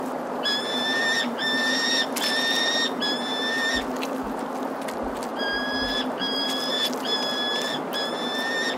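Gyrfalcon chick begging calls: a series of high-pitched, even calls, each about half a second long and coming about one a second, with a short break midway.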